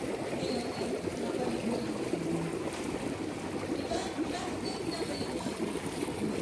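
Water from a row of small spouts on the pool's edge pouring and splashing steadily into a swimming pool.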